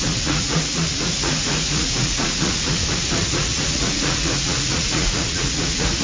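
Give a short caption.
Heritage steam train under way, heard on board: the coach rumbles and rattles on the rails.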